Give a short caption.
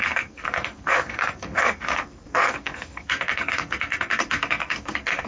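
Fast typing on a NuPhy Gem80 mechanical keyboard fitted with stock Gateron x NuPhy Raspberry switches, an FR4 plate and 30-hardness silicone bean mounts: a dense run of keystrokes with a few brief pauses.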